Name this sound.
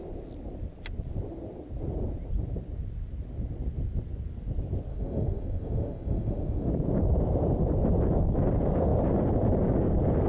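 wind noise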